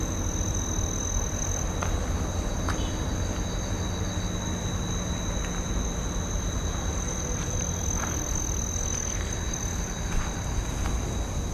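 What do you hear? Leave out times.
Night insects, crickets, chirping in two steady high-pitched trills at different pitches, over a low background rumble, with a few faint clicks.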